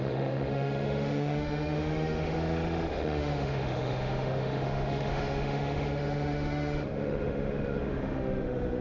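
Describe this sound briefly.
Yamaha Jupiter MX 135's stock single-cylinder four-stroke engine under hard acceleration, heard from the rider's seat: the revs climb and break several times as it shifts up through the gears.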